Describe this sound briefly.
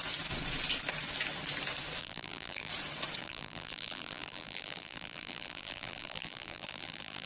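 Pakoda batter of banana flower and green gram deep-frying in hot oil in a kadai: a steady, lively sizzle with scattered small crackles, easing slowly as the pieces cook.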